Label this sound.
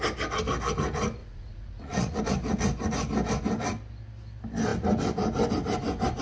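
file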